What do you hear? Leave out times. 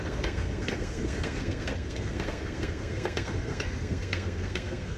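A freight train of four-wheeled steel mineral wagons rolling past, the wheels clattering over the rail joints.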